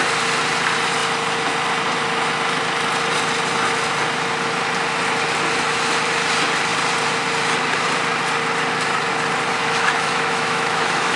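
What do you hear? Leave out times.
Hitachi ZX 470-3 high-reach demolition excavator's diesel engine running steadily under hydraulic load, with a constant whine from its hydraulics.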